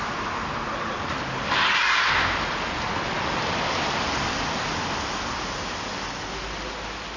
Bruxelles - Belgique
Carillon de la rue du Mont des Arts
18h
Région de Bruxelles-Capitale - Brussels Hoofdstedelijk Gewest, België / Belgique / Belgien